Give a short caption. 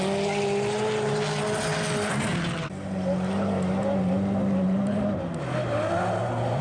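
Opel Astra rally car's engine running hard on an ice track, its pitch shifting with throttle and gear changes.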